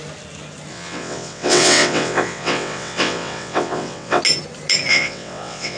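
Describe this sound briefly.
Ceramic tea cups knocking and clinking against one another and a hard surface as they are handled and set in place, in several quick clusters of sharp clicks.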